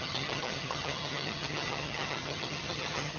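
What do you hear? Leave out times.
Marine Liner rapid electric train approaching and passing close by: a rising rumble.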